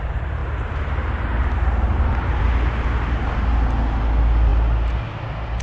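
Wind rumbling on an action camera's microphone over a steady hiss, the rumble building and then dropping away abruptly near the end.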